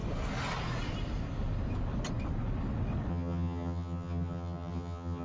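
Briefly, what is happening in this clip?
Steady low rumble of a vehicle's engine and tyres heard from inside the moving vehicle.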